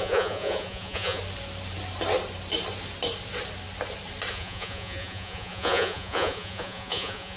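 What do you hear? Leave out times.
Metal spatula stirring and scraping a thick sauce in a steel wok.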